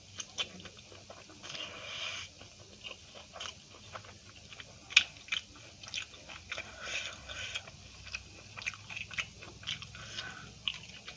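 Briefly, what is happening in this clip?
Close-miked chewing of a mouthful of rice and potato curry eaten by hand, with many short wet mouth clicks and lip smacks.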